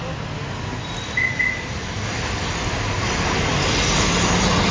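Steady low rumble of motor vehicle noise with a low hum, growing louder toward the end.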